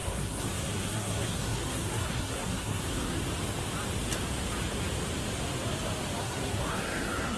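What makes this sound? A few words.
outdoor ambience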